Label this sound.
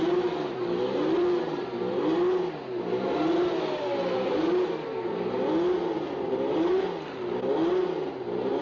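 race car engine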